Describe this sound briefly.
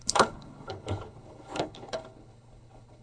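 Scattered clicks and knocks of power plugs being pulled out of and pushed into a socket, with a cord and plug rattling.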